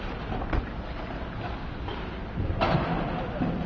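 Ice hockey rink ambience during a stoppage in play: a steady arena hum with a faint click about a second in and a sharper knock near three seconds in.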